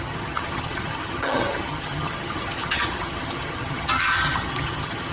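A metal ladle knocking and clinking against an aluminium wok of chicken and pumpkin curry. One loud knock comes about one and a half seconds in, then lighter clinks, one with a short metallic ring, over a low steady hiss.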